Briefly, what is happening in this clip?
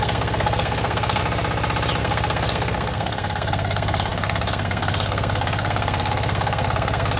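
Small birds chirping rapidly.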